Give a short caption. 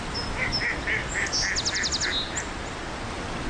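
Waterfowl calling.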